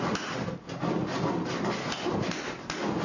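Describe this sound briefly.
Hand saw cutting a wooden floorboard in quick strokes, mixed with hammer blows on brick.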